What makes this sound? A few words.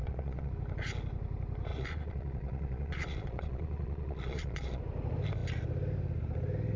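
motorcycle engine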